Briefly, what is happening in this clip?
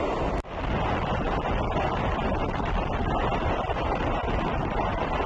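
Loud, steady running noise of a passenger train in a rail tunnel, heard at an open coach door, with wind buffeting the microphone.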